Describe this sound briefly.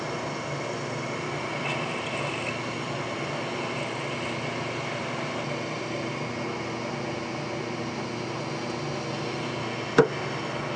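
Vertical milling machine running, its spindle driving a 9 mm end mill down into a round metal part to cut a counterbore for a 5 mm Allen screw head: a steady motor hum with cutting noise.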